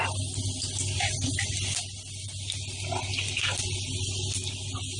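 Cumin seeds crackling in hot oil for a tadka: irregular sharp pops, about two a second, over a faint sizzle. The oil is hot enough to make the seeds splutter.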